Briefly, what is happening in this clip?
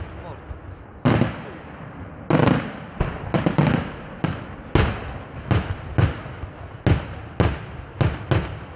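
Daytime fireworks display.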